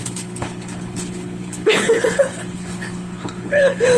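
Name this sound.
voice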